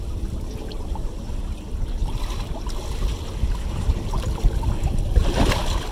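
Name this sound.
water lapping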